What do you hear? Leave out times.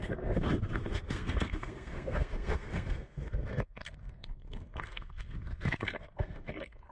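Muffled underwater sound on a diver's camera, gurgling water with scattered clicks.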